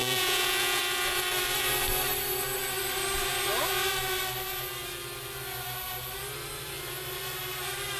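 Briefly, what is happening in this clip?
Parrot Bebop quadcopter drone flying low, its four propellers making a steady whine of several tones that waver a little in pitch.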